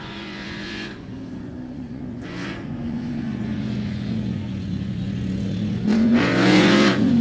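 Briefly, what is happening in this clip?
Side-by-side rally buggy engines running hard on a dirt stage, revs rising and falling through gear changes.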